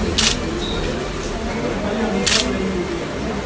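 Two camera shutter clicks, about two seconds apart, over murmuring voices.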